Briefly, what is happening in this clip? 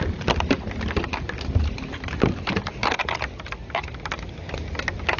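Rain falling, with many irregular sharp drip and tap sounds over a steady hiss and a low rumble.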